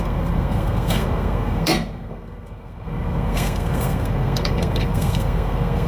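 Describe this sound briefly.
Irregular metal clinks and knocks of a ratchet wrench and socket being fitted and worked on a nut of a truck's air-bag suspension mount.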